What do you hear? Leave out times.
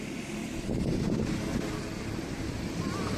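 Wind buffeting the phone's microphone as a low rumble.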